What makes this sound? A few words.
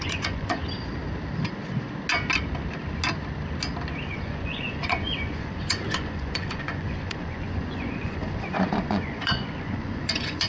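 wrench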